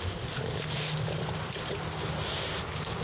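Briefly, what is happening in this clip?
A small dog moving about on wood-chip mulch, with scattered light clicks and rustles.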